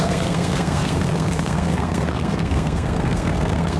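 Starship Super Heavy booster's 33 Raptor engines rumbling steadily during ascent, with a continuous crackle over the low rumble.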